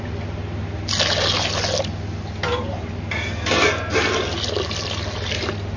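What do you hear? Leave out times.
Water splashing and sloshing in an aluminium pressure cooker holding lentils and tomato pieces, as a hand swishes through it and water goes in, in several separate bursts.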